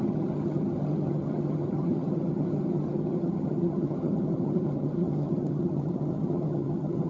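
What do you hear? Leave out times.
Steady cabin noise inside a Boeing 757-200 in flight: the drone of its Pratt & Whitney PW2037 engines and the airflow over the fuselage, heard from a window seat as a low, even noise that does not change.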